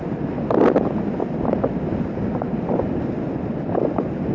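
Wind rushing over the microphone of a Kawasaki Vulcan S 650 riding at highway speed, with the bike's parallel-twin engine running steadily beneath it. A few short thumps cut through the rush; the loudest comes about a second in.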